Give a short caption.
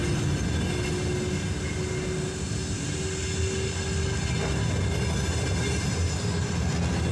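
Passenger train coaches rolling past as the train pulls out, the wheels rumbling on the rails.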